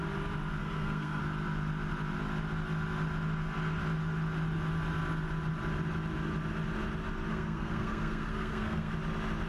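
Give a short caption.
Superclass ski race boat's engine running flat out at racing speed, heard from on board with a rush of wind and water.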